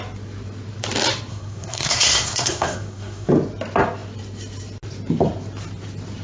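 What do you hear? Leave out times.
Plastic cling film stretched over a glass bowl and cut with a knife.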